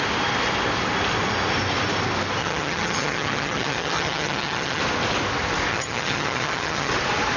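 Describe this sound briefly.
Hong Kong double-deck electric tram running on street track, heard from on board: a steady rumble and rattle of the car amid road traffic.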